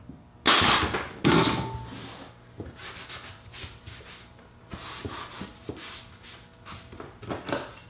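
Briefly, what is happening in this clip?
Rag rubbing over the corners of a wooden picture frame.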